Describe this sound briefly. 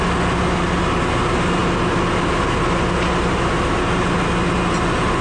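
Ship's engine-room machinery running: a steady, unchanging drone with a strong low hum and a few held tones.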